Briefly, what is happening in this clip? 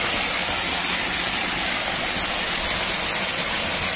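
Freshly added julienned carrots sizzling in hot oil and meat in a plov cauldron (kazan), the hiss slowly getting quieter as the carrots start to cook down. A few brief clicks come later on.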